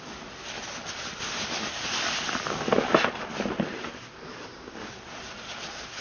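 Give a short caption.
Gloved hands squeezing a soaked grout sponge in a tub of thick suds, with crunchy, crackling foam and squelching.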